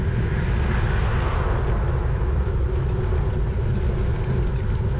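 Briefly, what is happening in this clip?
Wind buffeting the microphone of a bike-mounted camera during a road-bike ride in traffic, a steady low rumble.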